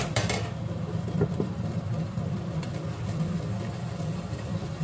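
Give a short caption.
Pieces of bell pepper, eggplant and fish sizzling in a frying pan, the sizzle swelling and fading.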